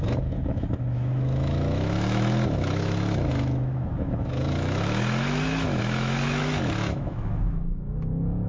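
2020 Audi RS6 Avant's 4.0-litre twin-turbo V8 accelerating hard through the gears. The engine note climbs, then drops at each upshift, about three times, over a hiss of road and wind noise.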